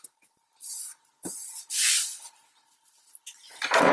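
Scrapbook paper and cardstock being handled and slid across a table: a few short, dry rustles and scrapes about one, one and a half and two seconds in, then a louder scrape near the end as the page is turned.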